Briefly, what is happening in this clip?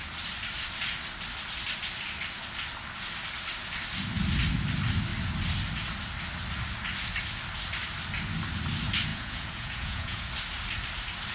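Steady rain falling in a thunderstorm, a constant hiss with single drop hits sounding through it. Low rumbles of thunder swell and fade several times.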